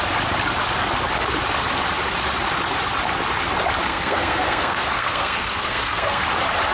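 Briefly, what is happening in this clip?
Steady rushing of water circulating in a whirlpool vortex.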